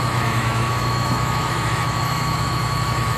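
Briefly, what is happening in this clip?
Pen-style tattoo machine running with a steady hum and buzz while it lines a tattoo on skin.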